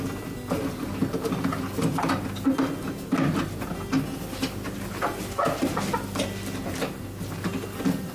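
Rubber door bellows of a front-load washer being stretched and worked by hand into place, giving irregular short squeaks and rubbing sounds.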